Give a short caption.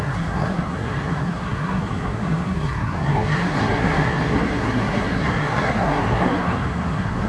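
E5 series Shinkansen running at speed, heard inside the passenger cabin: a steady low rumble.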